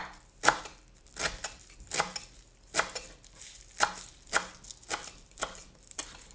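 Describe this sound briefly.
Knife chopping fresh basil leaves on a wooden chopping board.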